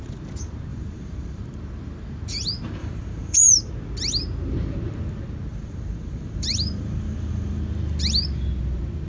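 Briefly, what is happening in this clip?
Purple sunbird giving short, sharp falling chirps, a dozen or so at irregular intervals, some much louder than others, over a low steady background rumble.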